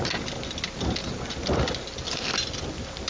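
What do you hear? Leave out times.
Ice-climbing tools chipping and scraping at glacier ice: irregular short crunches and clicks.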